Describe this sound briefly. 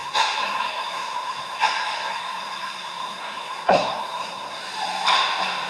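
Ice hockey play on a rink: skate blades scraping the ice and sticks and puck clacking, with one sharp crack.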